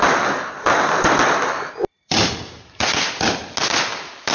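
Two seven-star signal-rocket fireworks, a red and a green, firing together: a run of sharp bangs, several a second and irregularly spaced, each with a short echoing fade. The sound drops out for a moment about two seconds in.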